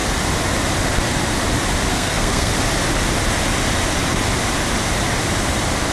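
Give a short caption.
Steady rush of whitewater pouring down a rocky stream cascade in spate.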